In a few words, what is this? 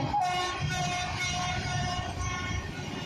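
freight train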